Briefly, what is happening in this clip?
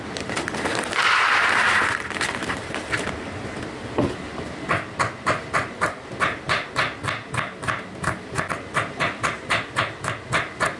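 Kitchen knife slicing tempeh into thin sticks on a wooden cutting board: irregular taps as the blade strikes the board.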